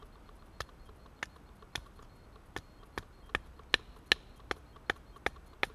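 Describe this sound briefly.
Mora Bushcraft Triflex knife being batoned into a piece of wood.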